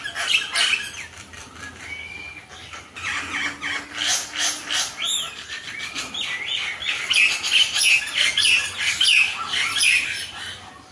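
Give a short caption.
A flock of small birds chirping together in a tree: a dense, busy chorus of short, rapid chirps that comes in three stretches with brief dips between them.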